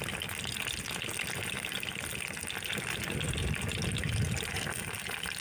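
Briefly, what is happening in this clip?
Masala-coated fish pieces deep-frying in hot oil in a kadai.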